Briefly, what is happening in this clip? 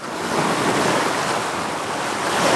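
Rough sea surf with wind.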